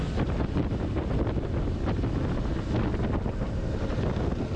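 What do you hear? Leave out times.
Steady wind buffeting on the microphone of a moving motorcycle, a dense low rumble that covers the engine and road noise.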